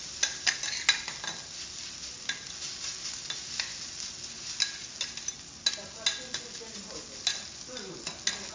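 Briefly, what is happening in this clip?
Diced beef and fried rice sizzling on a steel teppanyaki griddle, with metal spatulas clicking and scraping against the plate in frequent sharp, irregular taps.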